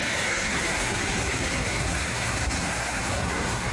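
Outdoor street background noise: an even hiss over a low, uneven rumble of wind on the microphone.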